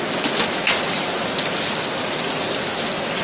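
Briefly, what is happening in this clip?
Small hailstones falling with rain.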